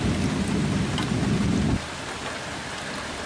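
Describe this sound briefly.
Heavy rain falling steadily under a low rumble of thunder.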